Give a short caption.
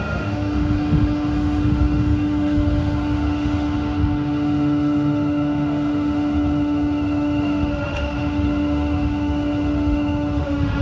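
Garbage truck working in the alley: a steady mechanical whine from its engine and hydraulics.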